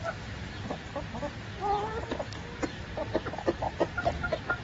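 Chickens foraging and clucking softly, with a longer wavering call about one and a half seconds in and a run of short clucks and clicks in the second half. A steady series of short high peeps, about three a second, runs at the start and comes back near the end.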